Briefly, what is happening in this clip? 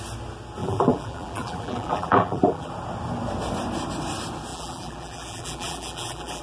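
A cloth rubbing Danish oil into a small wooden lucet, a soft scratchy wiping in stretches.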